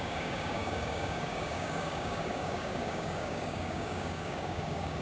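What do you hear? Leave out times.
McDonnell Douglas MD-80 jet running on the ramp: a steady rumble and hiss with a faint high whine over it, while the airliner is moved on a tug's towbar.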